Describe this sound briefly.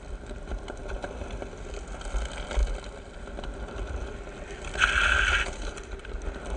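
Longboard wheels rolling over asphalt with a steady low rumble and wind on the microphone.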